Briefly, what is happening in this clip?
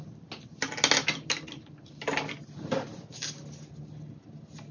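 Crayons and paper being handled on a tabletop.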